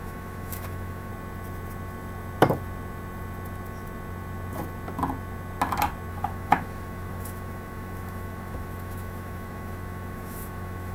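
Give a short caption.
Solid maple hand-drill spindle spun back and forth between the palms, grinding into a wooden hearth board for a friction fire.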